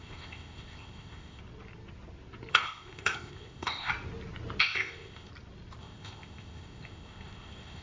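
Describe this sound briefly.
Close-miked chewing of a mouthful of taco lasagna.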